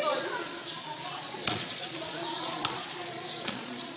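Basketball bouncing on an outdoor concrete court, a few sharp bounces among people's voices.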